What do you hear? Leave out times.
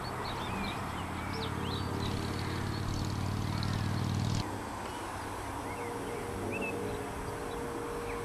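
Small birds chirping and singing over a low, steady mechanical hum.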